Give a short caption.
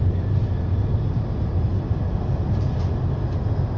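TGV Duplex high-speed train running at speed, heard from inside the carriage.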